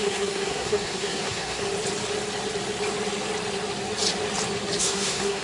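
Chopped red amaranth leaves dropping and being pushed off a plate into a pan, with a few soft rustles about four to five seconds in, over a steady faint hum.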